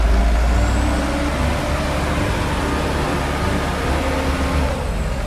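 Light-duty diesel dump truck's engine running steadily with a low rumble while its hydraulic hoist raises the tipper bed to dump soil.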